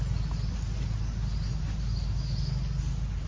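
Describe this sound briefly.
Outdoor ambience.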